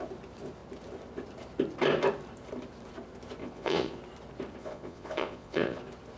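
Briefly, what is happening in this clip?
Hand screwdriver backing self-tapping screws out of a water heater's sheet-metal top cover: light ticks of metal on metal.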